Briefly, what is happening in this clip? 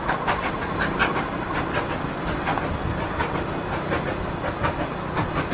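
GWR 0-6-0 saddle tank steam locomotive No. 813 working away into the distance.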